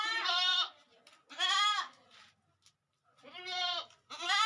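Gulabi Pateri goats bleating: four or five calls in quick succession, each about half a second long, with a bending pitch.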